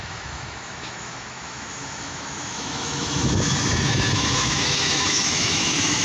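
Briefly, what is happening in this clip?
Electric multiple-unit train passing close by on the adjacent track.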